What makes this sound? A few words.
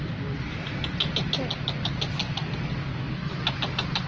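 animal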